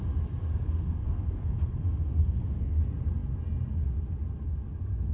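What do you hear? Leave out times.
Car driving on city streets, heard from inside the cabin as a steady low engine and road rumble.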